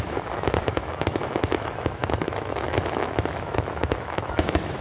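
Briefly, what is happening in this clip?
Fireworks display going off: many shells bursting in quick succession, a dense, unbroken run of bangs and crackling over a continuous low rumble.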